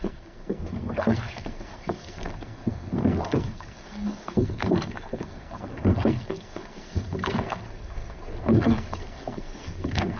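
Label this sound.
oars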